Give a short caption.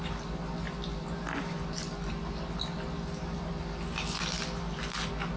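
Close-up eating sounds: crispy pata (deep-fried pork knuckle) being bitten and chewed, with scattered short crunches and smacks.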